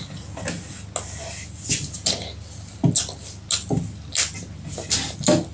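Mouth sounds of someone chewing pizza: about a dozen irregular wet clicks and smacks, louder in the second half.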